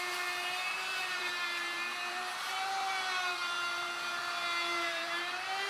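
Handheld wood router running at full speed while cutting a rabbet along the inside edge of a wooden picture frame. It gives a steady high whine whose pitch dips and recovers as the bit takes load in the cut, rising slightly near the end.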